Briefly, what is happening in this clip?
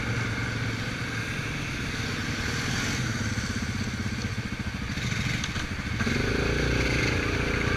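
ATV engine running as the machine is ridden, with the throttle opened into two louder revs.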